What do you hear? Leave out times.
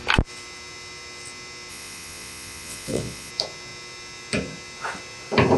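Needle-nose pliers working a steel cotter pin through a castle nut on a wheel spindle.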